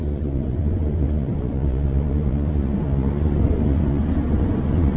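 Steady low rumble of vehicle noise, with no distinct events.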